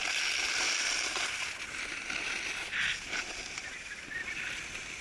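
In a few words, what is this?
snowboard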